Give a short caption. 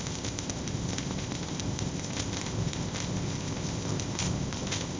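Log fire crackling in a fireplace: irregular sharp pops and snaps over a steady low rumble of flame, with a few louder pops.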